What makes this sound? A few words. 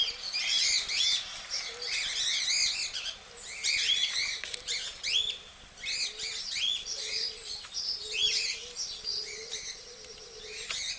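bird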